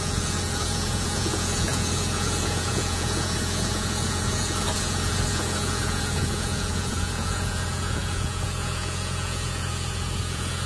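Engine of a KIRPY asparagus harvesting machine running steadily at a constant low speed, an even low hum with no change in pitch.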